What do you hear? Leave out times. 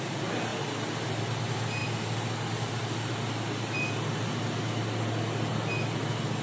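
Steady low engine drone of heavy machinery under a haze of noise.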